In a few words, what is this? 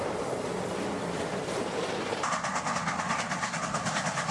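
steam train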